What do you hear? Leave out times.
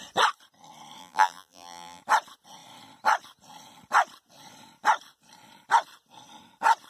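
A dog growling.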